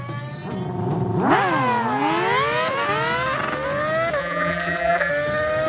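Motorcycle engine accelerating hard through the gears: its pitch climbs, drops at each upshift and climbs again, several times over. There is a sharp swoop down and back up in pitch about one and a half seconds in.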